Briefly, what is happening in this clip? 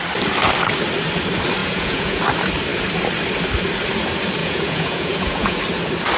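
Small waterfall and creek water splashing over rock ledges: a steady rush that changes in loudness and tone several times.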